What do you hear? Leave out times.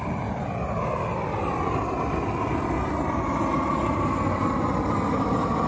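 Propane weed-burner torch flame blasting against a log to char its surface, a steady rushing noise whose tone sweeps slowly up and down as the flame moves over the wood.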